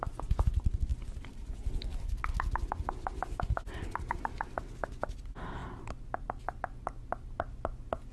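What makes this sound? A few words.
tongue clicking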